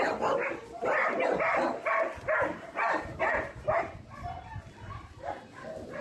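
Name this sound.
dog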